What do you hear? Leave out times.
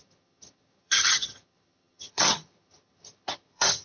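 Two eggs cracked one after the other over a glass mixing bowl: a string of short, sharp taps and shell cracks.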